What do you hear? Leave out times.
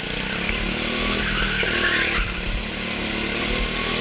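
Go-kart engine heard from the driver's helmet, revving up and dropping off again and again as the kart laps the track. Tyres squeal briefly at several points.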